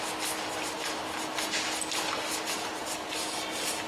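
A paintbrush spreading aircraft paint stripper over a painted car hood: a run of irregular wet swishing brush strokes, a few to each second.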